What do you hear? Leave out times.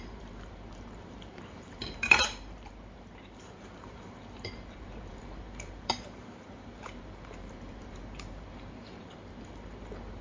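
Metal knife, fork and spoon clinking and scraping on ceramic plates during a meal: scattered single clinks.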